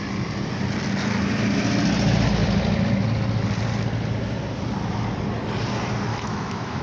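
Road traffic running past, with a vehicle engine swelling louder about one and a half seconds in and again near the end.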